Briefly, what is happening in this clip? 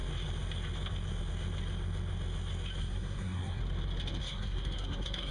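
Prawn trawler's inboard engine running steadily under way, a loud low drone with the rush of water and wind over it.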